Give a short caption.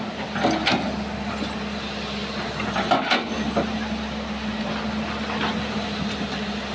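Hitachi crawler excavator's diesel engine running steadily, with frequent sharp knocks and scrapes of the steel bucket digging through sand and stones.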